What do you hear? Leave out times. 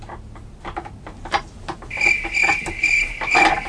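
Light plastic clicks and taps from office-chair parts being handled.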